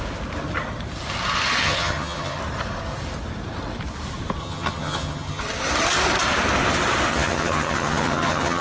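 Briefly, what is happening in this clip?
Home-built electric go-kart driving up close on a concrete street.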